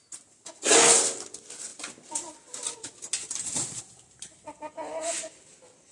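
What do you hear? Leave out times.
Domestic hens clucking and squawking as they are chased out of a room.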